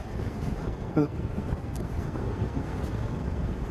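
Steady wind noise buffeting the microphone of a motorcycle riding at about 30 mph, with a low rumble underneath.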